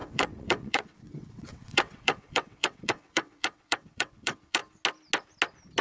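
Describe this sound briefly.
Hammer driving a nail through the foot strap of a steel dry-ridge bracket and a timber lath into the roof truss beneath.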